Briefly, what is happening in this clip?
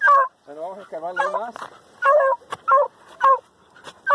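An animal's short, loud calls, about eight in a row, each dropping in pitch.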